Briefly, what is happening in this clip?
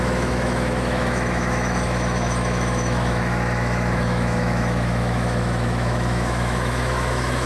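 John Deere 5045 4x4 tractor's diesel engine working steadily under load as it pulls a sack-weighted disc harrow through the soil.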